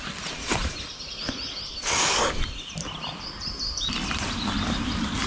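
Footsteps through forest undergrowth: a few short twig-like clicks and one louder rustle of brushed vegetation about two seconds in, with faint birdsong in the background.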